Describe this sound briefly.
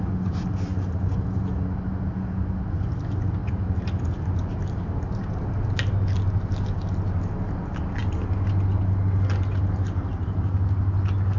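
Raccoon crunching dry kibble: a scatter of sharp crunches and clicks.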